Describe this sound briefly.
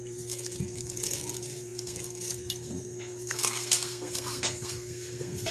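Scattered light clicks and rustles as a plastic-wrapped mini sewing machine is handled and turned over, over a steady low hum.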